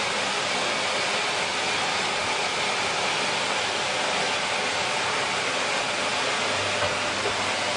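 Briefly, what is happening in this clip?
Henry vacuum cleaner running steadily.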